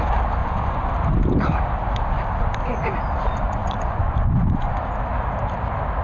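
Low rumble of wind and handling on the microphone, with soft thudding footfalls on grass. Two louder low bursts come about a second and a half and four and a half seconds in.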